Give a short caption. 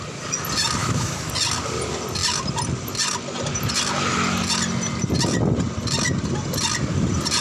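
Bicycle ride heard from a handlebar-mounted camera: steady wind and road rumble with frequent sharp rattles and clicks from the wire front basket and frame over bumps.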